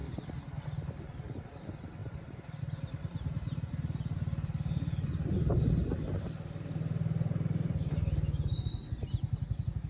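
Wind rumbling on the microphone of a moving vehicle, with engine noise underneath and a rapidly fluttering level. A few faint high chirps come near the end.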